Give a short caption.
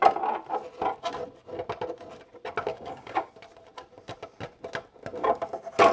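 Hollow 3D-printed PLA plastic shroud segments knocking, scraping and clattering against each other and a wooden workbench as they are pushed together, in a quick irregular run of clicks and knocks.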